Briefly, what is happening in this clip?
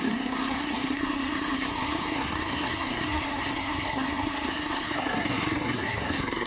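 Beta RR 525 enduro motorcycle's single-cylinder four-stroke engine running under way on a trail, revs rising and falling as the throttle is opened and closed, with several brief drops where it is shut off.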